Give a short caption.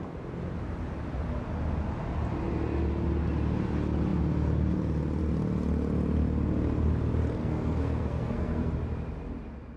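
Street traffic, a car driving past with its engine hum and tyre noise.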